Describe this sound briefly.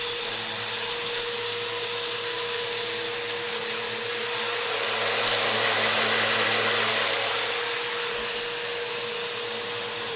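2005 Bissell Powerforce Bagless upright vacuum running, its brushroll bearings freshly oiled: a steady motor whine over rushing air, wavering in pitch as it is pushed over the rug.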